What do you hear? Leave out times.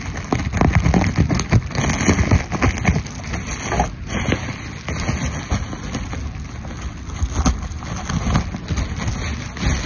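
Plastic packaging crinkling and rustling as it is handled and unwrapped.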